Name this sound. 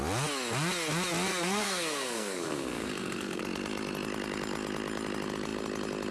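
chainsaw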